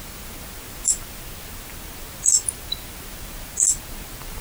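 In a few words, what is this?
computer mouse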